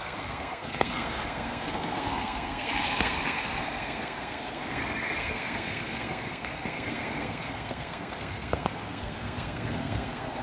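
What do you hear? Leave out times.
Gusty wind and rain.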